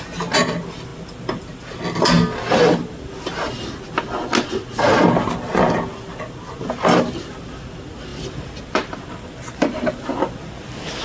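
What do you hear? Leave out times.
Hitch pin and washer being worked off the hood pivot bracket of a Craftsman riding mower by hand: small metal parts clicking and scraping, with irregular sharp clicks.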